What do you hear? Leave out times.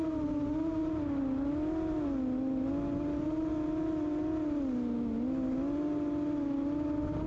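FPV quadcopter's brushless motors and propellers running at speed, a pitched drone that rises and falls as the throttle changes, with wind rushing over the onboard camera's microphone.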